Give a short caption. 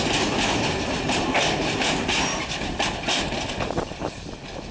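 Freight train of flat wagons loaded with steel coils rolling past close by, its wheels clacking over the rail joints in a rapid run of knocks.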